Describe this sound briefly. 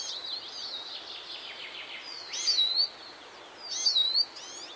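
Eurasian siskin calling.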